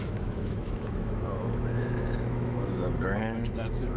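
Inside a moving car: a steady low rumble of engine and road noise, with a few indistinct voices breaking in briefly past the middle.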